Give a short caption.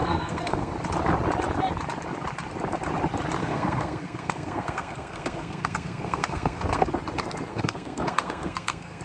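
A horse's hooves clip-clopping quickly and steadily on an asphalt road as it pulls a wooden cart at racing speed.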